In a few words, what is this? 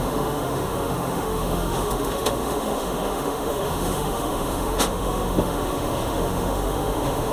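car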